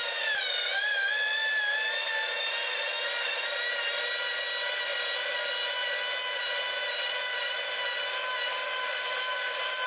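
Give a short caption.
Electric tipping motor of an RC tipper trailer running as the tipper body lifts.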